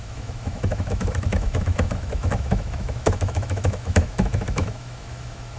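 Typing on a computer keyboard: a quick run of keystroke clicks, thinning out near the end, over a low steady hum.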